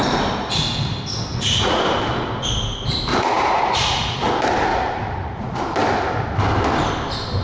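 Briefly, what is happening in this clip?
Squash rally.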